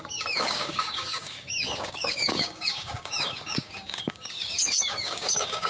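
Many quick, high bird chirps repeating over and over, mixed with short scratchy scraping of a small metal trowel cutting a groove through sand.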